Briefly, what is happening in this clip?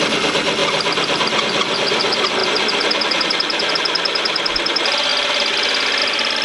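Cordless drill with a hole saw running steadily as it cuts through a fibreglass boat hull.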